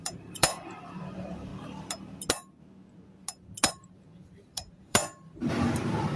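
Metal tools and steel steering-head parts clinking and tapping against each other: about ten sharp, irregular clinks, some with a short ring, with a brief rustling noise near the end.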